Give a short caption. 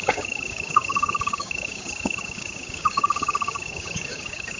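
Outdoor chorus of calling insects and frogs.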